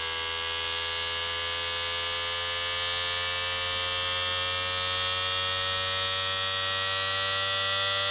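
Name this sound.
siren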